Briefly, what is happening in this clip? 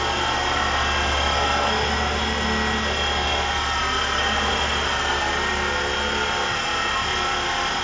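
E-flite SR120 micro electric RC helicopter flying: a steady, high-pitched whine of its electric motors and rotor blades, with tones that waver as the rotor and tail rotor speeds change.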